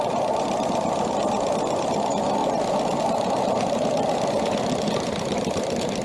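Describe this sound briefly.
A 2-inch-scale live-steam Shay geared locomotive running under steam. Its exhaust and drive keep up a fast, even mechanical beat.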